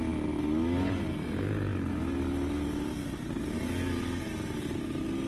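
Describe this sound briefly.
Suzuki TS100's two-stroke single-cylinder engine running as the dirt bike is ridden, revving up and down again and again with its pitch rising and falling.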